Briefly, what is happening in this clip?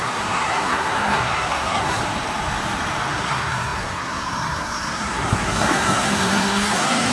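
Van engines running and pulling away, with steady road traffic noise around them.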